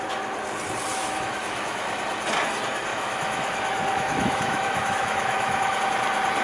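Low-entry side-loader rubbish truck idling, with a steady whine running over the engine noise that grows stronger partway through.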